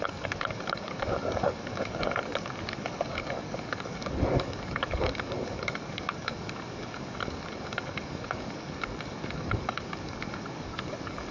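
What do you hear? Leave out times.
Underwater crackle.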